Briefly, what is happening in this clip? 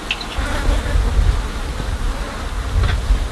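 Flies buzzing, over a low rumble that swells and fades.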